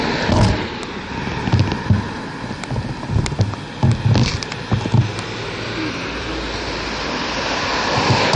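Wind rushing over the microphone of a moving bicycle's camera, with irregular low thumps and a few sharp rattles as the bike rolls over an uneven surface.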